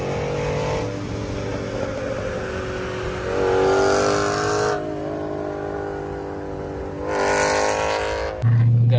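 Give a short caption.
Wind and road noise from a car at highway speed, with a black Dodge Challenger's engine running alongside.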